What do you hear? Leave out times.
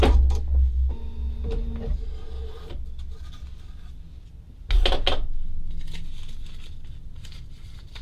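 Bernina sewing machine stitching a seam through a paper foundation and fabric.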